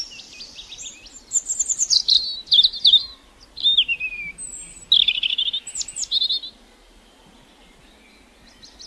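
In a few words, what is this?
songbird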